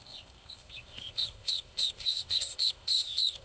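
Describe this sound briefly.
Newly hatched ducklings peeping: rapid runs of short, high, falling peeps.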